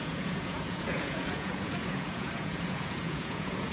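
Steady background noise of an indoor swimming pool hall, with water moving in the pool and faint voices.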